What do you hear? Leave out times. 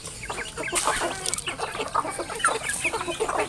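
A flock of free-range village chickens (ayam kampung) clucking, with many short calls overlapping at an uneven pace.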